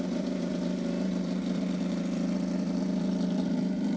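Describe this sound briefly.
Ducati Panigale V4 R race superbike's V4 engine idling steadily, with no revving.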